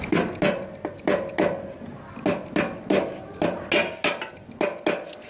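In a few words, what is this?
pliers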